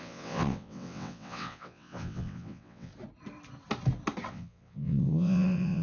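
Wooden furniture pieces being handled, with light knocks and rubbing now and then. Just past the middle, a person's voice makes one long drawn-out sound that rises in pitch and then holds.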